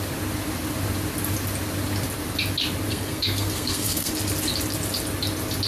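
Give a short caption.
Batter-coated green chillies deep-frying in hot oil.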